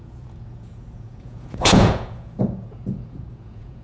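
A PING G410 LST driver strikes a golf ball off a tee with one loud, sharp crack about two seconds in, merging with the ball smacking into the simulator's impact screen. Two much fainter knocks follow within the next second.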